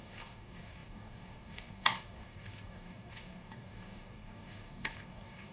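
A utensil stirring a thick shredded-chicken and mayonnaise filling in a bowl: faint soft scrapes and ticks, with a sharp clink against the bowl about one and a half seconds in and a smaller one about four and a half seconds in.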